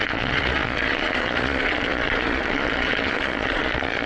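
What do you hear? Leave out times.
Wind buffeting the microphone of a bike-mounted camera, with tyre noise from a bicycle rolling on asphalt and scattered light ticks.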